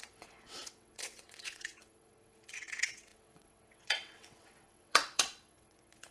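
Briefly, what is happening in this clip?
Two eggs being cracked open: scattered sharp taps and the crunch of breaking eggshell, with pauses between.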